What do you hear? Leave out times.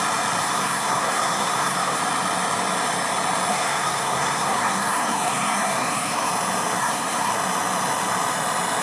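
Handheld butane gas torch burning with a steady rushing hiss as it brazes a copper filter drier into a refrigerator's refrigerant line.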